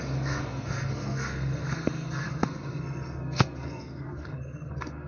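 A crow cawing in a quick series, about two caws a second, through the first half, over a steady low hum. A single sharp knock about three and a half seconds in.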